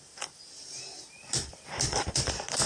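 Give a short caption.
Small hammer tapping nails back into a wicker couch.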